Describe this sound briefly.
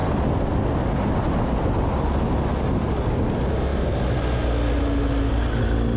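Wind rushing over the microphone of a moving vehicle, with the vehicle's engine note underneath climbing in pitch several times as it accelerates and dropping back between climbs.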